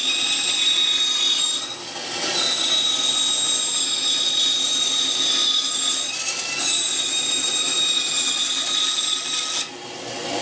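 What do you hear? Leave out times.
Power saw running and cutting a wooden board to size, a steady motor whine over the cutting noise.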